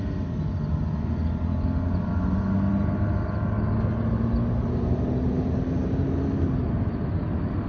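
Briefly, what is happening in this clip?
Paramotor (powered paraglider) engine and propeller droning overhead.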